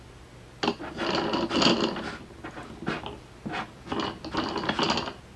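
Spinnable plastic wheel on a toy board book being turned, ratcheting in two bursts of rapid clicks, each about a second and a half long, with a few lighter ticks after.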